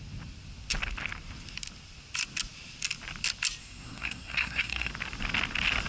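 Shotgun being handled: a string of sharp metallic clicks and clacks over about three seconds, then rustling of clothing and movement.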